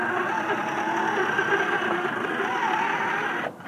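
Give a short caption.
Radio-controlled 4x4 crawler's motor and drivetrain whirring under throttle as its tyres churn through sticky mud, the pitch wavering with the throttle.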